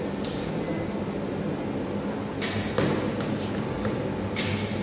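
High-voltage test set humming steadily while a wet insulator string under test gives off a few short hissing crackles of corona discharge, one of them with a sharp snap about three seconds in.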